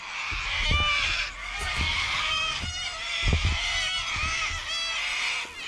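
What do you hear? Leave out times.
A flock of birds calling over one another, many short calls overlapping.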